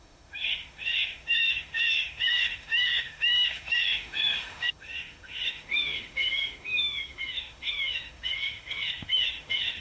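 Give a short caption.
Predator call sounding a prey distress cry.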